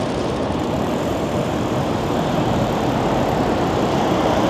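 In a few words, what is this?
traffic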